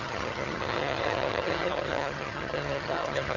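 Fire engine's motor idling with a steady low hum that cuts in suddenly just after the start, under several people talking.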